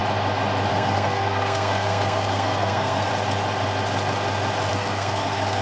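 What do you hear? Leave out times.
Harrison M300 lathe running under heavy load as an indexable turning tool takes a 10 mm deep cut in 6061 aluminium bar: a steady, loud mechanical hum of motor and gearing over the hiss of the cut.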